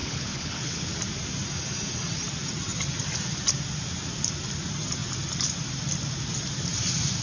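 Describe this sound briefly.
A steady low rumble of background noise, with a few faint crackles of dry leaves.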